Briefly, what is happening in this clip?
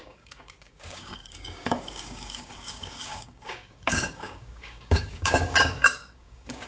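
Small tools and parts being handled on a wooden workbench.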